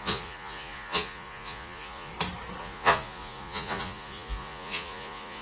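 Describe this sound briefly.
Metal spatula clinking and scraping against a wok as chicken pieces are stirred.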